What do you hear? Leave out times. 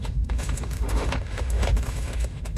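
Irregular light clicks and jingling of small hard objects being handled, over a steady low hum.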